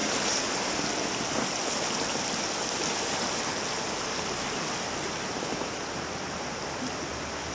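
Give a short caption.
Rushing river white water, a steady noise that slowly fades as the raft drifts from the rapids into calmer water.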